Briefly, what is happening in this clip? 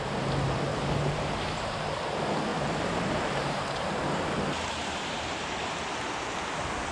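Creek water rushing steadily over riffles.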